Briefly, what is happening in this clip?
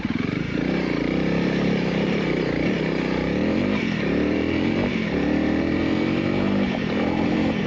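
Honda CRF300L's single-cylinder four-stroke engine running at low speed over rough, rocky ground, the note rising and falling with the throttle.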